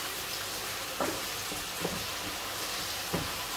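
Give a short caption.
Tomato-and-vegetable sauce sizzling in a frying pan while a wooden spoon stirs it.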